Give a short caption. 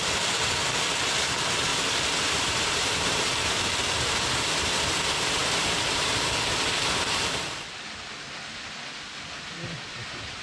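East Bee Branch Falls, a thin waterfall dropping from a high rock ledge onto boulders, splashing with a steady rush of falling water.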